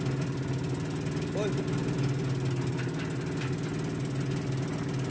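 Double-drum road roller's engine running at a steady speed while driving, with a short high-pitched sound about one and a half seconds in.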